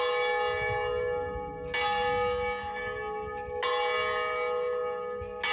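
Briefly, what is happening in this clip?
A single church bell swung full circle in the Ambrosian system, rung a distesa for noon.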